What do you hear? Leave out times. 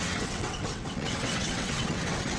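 Freight train passing, its wagon wheels clattering over the rail joints.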